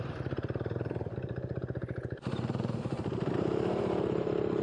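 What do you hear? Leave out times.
Motorcycle engine running under way, its pitch climbing and dropping back several times as it accelerates through the gears, with wind noise on the microphone. The sound breaks off abruptly a few times.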